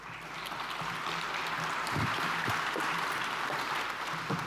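Audience applauding, building over the first two seconds, then holding and thinning out near the end.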